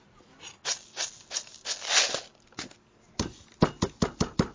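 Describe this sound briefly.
Stone mortar and pestle pounding whole black peppercorns.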